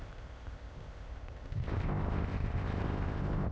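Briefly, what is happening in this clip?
Wind rushing over the camera's microphone under an open parachute canopy.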